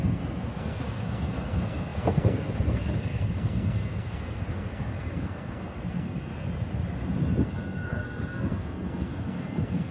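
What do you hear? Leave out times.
BNSF intermodal freight train's cars rolling past close by: a steady rumble and rattle of steel wheels on the rails, with a few louder clanks as the wheel trucks go by.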